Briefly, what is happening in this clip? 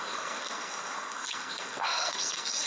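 Scattered light metallic clinks and knocks from a gloved hand handling the gearbox and linkage of a Kobashi rotary tiller.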